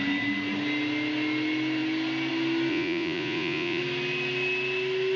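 EVO One CNC mill's spindle motor whining as it spins up at the start of a milling job, one steady tone rising slowly in pitch.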